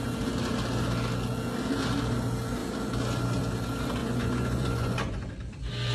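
Electric woodworking power tool running steadily with a hum. About five seconds in there is a sharp click and the sound drops briefly, then a louder, hissier cutting noise builds near the end.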